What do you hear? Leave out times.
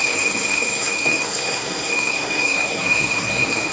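Automatic hot-air welding machine running along a plastic membrane seam: a steady blower hiss with a thin, steady high whine from its fan and drive motor.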